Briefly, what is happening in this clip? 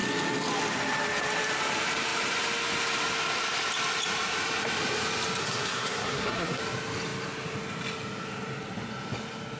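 Sapporo streetcar snow-sweeper car No. 23 running slowly over packed snow with a steady whine and grinding noise.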